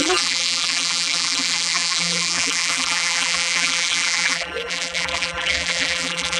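Rohu fish pieces deep-frying in hot oil in a kadai, a dense steady sizzle as more pieces are laid into the oil. The sizzle drops somewhat in level about two-thirds of the way through.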